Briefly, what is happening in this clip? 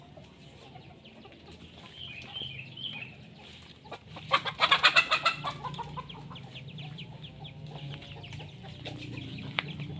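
Free-range chickens clucking and calling.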